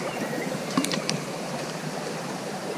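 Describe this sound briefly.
Small stream running over shallow riffles, a steady wash of water.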